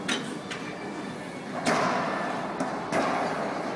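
Racquetball rally: several sharp smacks of the ball off racquets and court walls, ringing in the enclosed court, the loudest about two seconds in.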